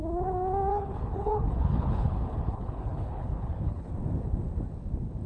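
Wind rushing over the microphone of a descending paraglider. Near the start a person gives a drawn-out cry of about a second and a half that rises slightly in pitch.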